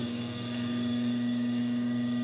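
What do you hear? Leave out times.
Electric centrifugal juicer's motor running with a steady hum.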